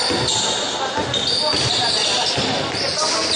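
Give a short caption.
A basketball being dribbled and bounced on a wooden court, the impacts echoing around a large gym, with players' and coaches' voices calling out over the play.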